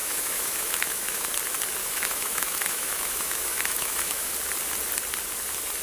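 Steady rain falling on vegetation and trackside ballast, with many separate drops ticking close by.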